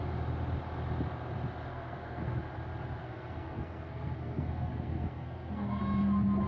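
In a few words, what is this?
loader engine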